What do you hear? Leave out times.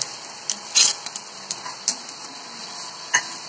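Light, scattered clicks and taps of a skewer working round a cast-iron paddu pan as the cooked dumplings are lifted out and set on a steel plate. There are about seven taps at uneven gaps.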